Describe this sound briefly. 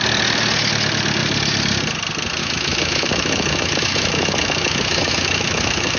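Freshly fitted reconditioned Ford Ranger 2.2 TDCi four-cylinder diesel engine idling steadily, sounding smooth and healthy.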